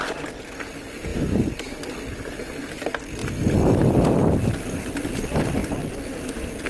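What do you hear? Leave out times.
Giant Trance E+ Pro 2 electric mountain bike ridden along a dirt singletrack: rolling tyre noise on the dirt.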